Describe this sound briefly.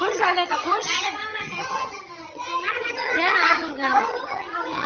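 A group of children chattering and calling out over one another, a continuous jumble of young voices with no single speaker standing out.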